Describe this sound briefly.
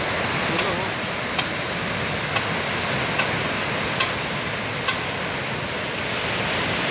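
Floodwater of a typhoon-swollen river rushing past a concrete dam wall and out of its outlet gate: a loud, steady rush of turbulent water.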